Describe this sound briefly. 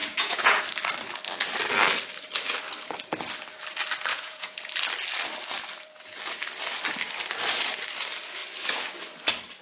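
New packaging wrap being torn open and crinkled by hand, in dense irregular crackling bursts.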